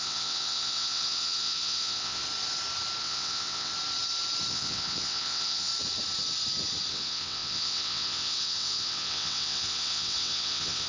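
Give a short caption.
MD 902 Explorer air-ambulance helicopter running on the ground.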